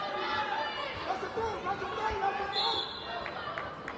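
Spectators' voices talking and calling out, overlapping and echoing in a large gymnasium, with a few short knocks.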